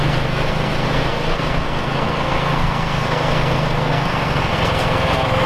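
Rokon two-wheel-drive trail motorcycle's engine running steadily at a slow pace, its pitch shifting about three and a half seconds in.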